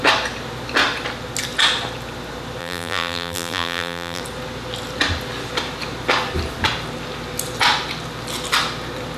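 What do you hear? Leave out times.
Close-up eating sounds of a mouthful of instant noodles being chewed.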